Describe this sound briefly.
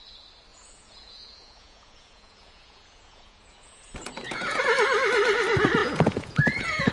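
Horse sounds.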